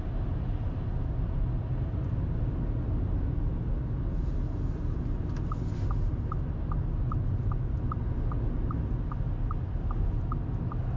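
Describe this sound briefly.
Steady road and engine rumble from a 2024 Audi A3 Sportback 1.5 TFSI, a four-cylinder turbo petrol, cruising on the motorway.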